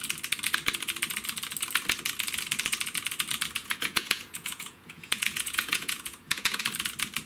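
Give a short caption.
Fast, continuous typing on a Havit HV-KB366L mechanical keyboard.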